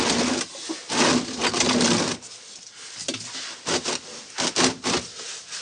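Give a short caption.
Handling noise from an oil change under a pickup.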